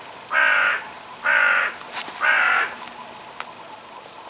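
A crow cawing: a run of harsh calls about a second apart, three whole calls after the tail of one at the start, stopping about three seconds in.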